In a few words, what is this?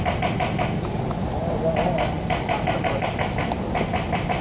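airsoft gun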